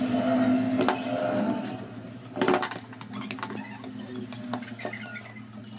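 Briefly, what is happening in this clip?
Hand screwdriver working screws into an angle grinder's plastic housing: scraping and turning, with a few sharp clicks and knocks of metal against plastic, over a steady low hum.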